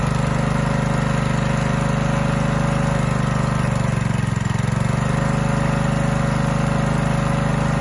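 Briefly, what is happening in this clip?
Honda GX120 single-cylinder four-stroke engine on a generator, pull-started with the choke on.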